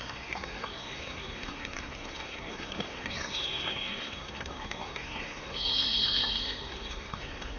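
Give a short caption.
Water trickling steadily, with wild birds giving six short, high calls.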